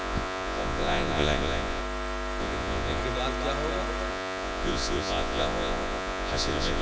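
Steady electrical hum from a public address system, with a man's voice coming through the loudspeakers in short stretches.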